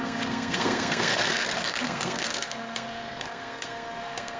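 Corsair ML140 Pro 140 mm PC fan running at full speed: a faint, steady whir with a low hum. A phone is handled next to it, with rustling about a second in and a few sharp clicks near the end.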